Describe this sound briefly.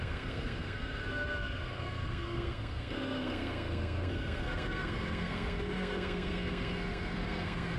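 Kawasaki Versys-X 300's parallel-twin engine running as the dual-sport motorcycle rides a dirt trail, its pitch rising and falling with the throttle, over a steady rushing noise.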